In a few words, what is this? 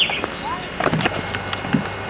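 bird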